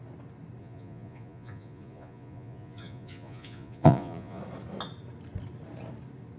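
Glass bottle handled and set down on a tabletop: a few light clicks, then one sharp knock about four seconds in, followed by a couple of smaller knocks.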